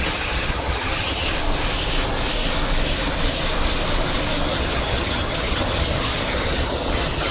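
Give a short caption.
Airbrush spraying paint onto a t-shirt: a steady hiss of compressed air through the nozzle.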